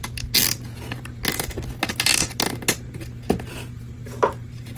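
Nylon zip tie being pulled tight through an adhesive zip-tie mount: a run of short ratcheting rasps and scrapes, the loudest a little past two seconds in, then two sharp clicks near the end.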